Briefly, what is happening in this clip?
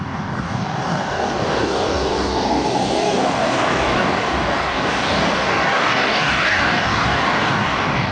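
Twin-engine Airbus A320-family jet airliner at takeoff thrust.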